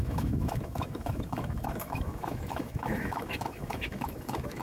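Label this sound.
horse hooves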